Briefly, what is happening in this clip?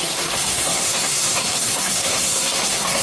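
Freight container wagons rolling past at speed, their wheels clattering over the rail joints in a steady rush of noise.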